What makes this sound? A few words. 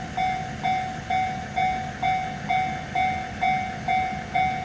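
crossing bell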